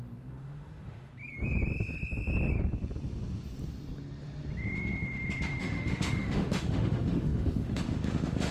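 Mitsubishi Lancer Evolution X rally car running at speed on a gravel stage, its engine getting louder from about one and a half seconds in, with a run of sharp cracks in the second half. Two long, steady whistle blasts sound over it, the first about one and a half seconds in and the second about four and a half seconds in.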